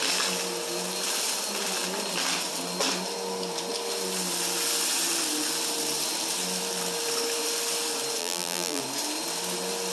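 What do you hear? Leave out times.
Stick vacuum cleaner running steadily as its head is pushed back and forth over a carpeted mat, picking up fine dirt. Its motor hum wavers a little in pitch and the suction hiss swells at times, with a few sharp clicks.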